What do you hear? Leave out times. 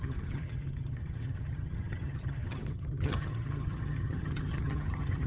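Wind buffeting a moving camera's microphone as a steady low rumble.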